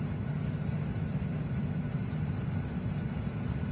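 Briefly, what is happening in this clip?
Inside the cabin of a Boeing 737-800 taxiing, its CFM56-7B jet engines running at low power: a steady low hum over an even hiss.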